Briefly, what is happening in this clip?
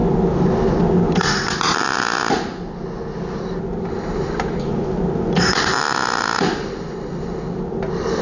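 MAG welder setting spot welds on overlapping car-body sheet steel.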